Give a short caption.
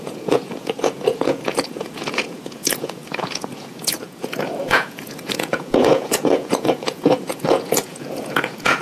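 A person biting and chewing chalk close to the microphone: a run of dry, crackly crunches.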